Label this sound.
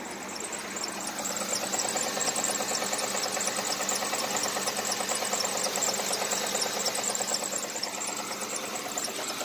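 car engine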